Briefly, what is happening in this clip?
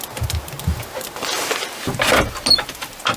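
Footsteps in rubber boots through straw, with irregular wooden knocks and rustling from the barn's boards being handled. The knocks come unevenly.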